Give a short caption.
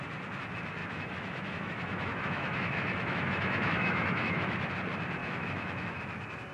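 Jet engines of a four-engine jet transport, a C-141 Starlifter, running loud.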